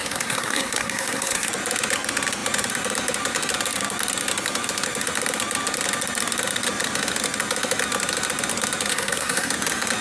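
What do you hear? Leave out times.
Staples paper shredder chewing through pieces of cardboard box.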